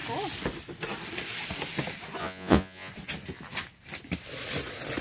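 Cardboard boxes being handled and shifted on a table: rustling and scraping, with a single thump about two and a half seconds in and a few sharp clicks shortly after it.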